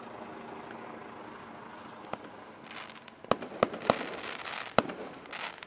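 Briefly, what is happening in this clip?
Fireworks display: a rapid run of sharp cracks and booming bangs.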